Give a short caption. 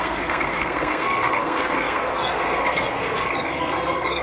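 Garden-railway train running along its track: a steady mechanical rattle of wheels and running gear, with many small clicks.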